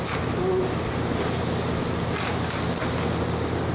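A horse's hooves shifting on gravel: a handful of short crunches and clicks scattered through, over a steady low hum.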